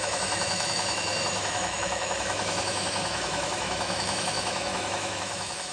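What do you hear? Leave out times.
DeWalt bench grinder running with the metal base of a kerosene lamp pressed against its wheel for polishing.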